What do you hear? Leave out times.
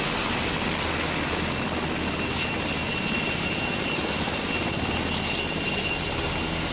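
Black Hawk military helicopter running steadily close by: a fast, even rotor chop with a thin, steady high turbine whine over it.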